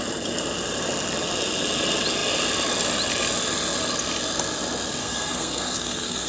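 HO-scale model steam locomotive and tender running on the track: a steady whir from its electric motor and gearing, with the wheels rolling over the rails. It grows a little louder in the middle as it passes close by.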